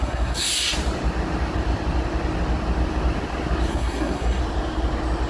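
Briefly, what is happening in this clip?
GE C44-9W diesel locomotive leading a freight train at speed, heard from a vehicle pacing alongside: a steady low rumble with a steady hum.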